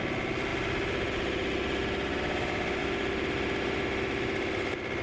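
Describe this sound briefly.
John Deere 4066R compact tractor: the cab door clicks and shuts.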